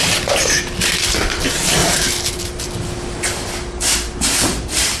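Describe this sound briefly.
Irregular rustling and scratching handling noises.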